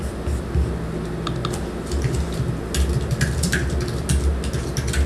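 Typing on a computer keyboard: irregular key clicks, a few at first, then a quick run of keystrokes in the second half as a field label is typed in.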